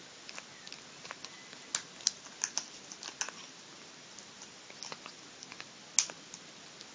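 African grey parrot eating fruit jelly from a plastic cup: soft, irregular clicks and smacks of its beak, with one louder click a little over five and a half seconds in.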